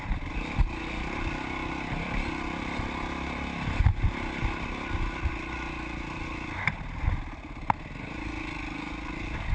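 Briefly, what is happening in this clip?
Dirt bike engine running hard and revving up and down as it is ridden on an off-road trail. Repeated short thumps and clatter are heard as the bike bounces over bumps.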